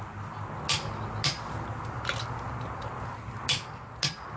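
Click-type torque wrench clicking on a wheel lug nut as it reaches its set torque of 80 lb-ft. Two pairs of sharp metallic clicks, each pair about half a second apart, come about a second in and near the end, with a fainter click between them.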